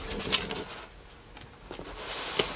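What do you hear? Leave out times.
Handling noise of gluing up a foam board box with a hot glue gun.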